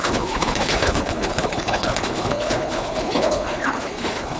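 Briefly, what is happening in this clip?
Domestic pigeons cooing in low, short calls.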